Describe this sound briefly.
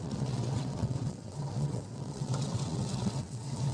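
Steady road noise of a moving car heard from inside the cabin.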